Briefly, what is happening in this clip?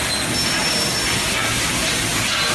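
Professional egg-cracking and separating machine running: conveyors and the rotating cracker's arms clatter steadily over a constant hiss, with frequent irregular clicks and short high squeaks.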